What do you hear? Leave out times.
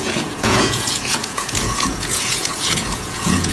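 Metal spoon striking and scraping a stainless-steel bowl while rice flour is mixed with hot water.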